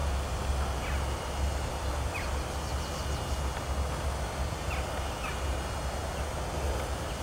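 Lakeside ambience: a steady low rumble with a few faint, short bird calls scattered through it.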